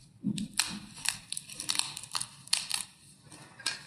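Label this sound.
altar objects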